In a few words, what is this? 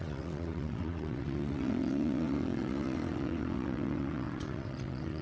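engine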